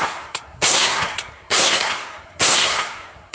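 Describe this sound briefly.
CMMG Mk-W Anvil, an AR-type rifle in .458 SOCOM, fired semi-automatically.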